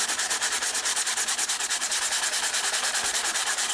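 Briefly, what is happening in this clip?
Sandpaper on a hand sanding pad rubbed rapidly back and forth over fiberglass cloth and cured resin on a balsa model-airplane fuselage: a steady scratchy rasp, sanding out the final coat of resin.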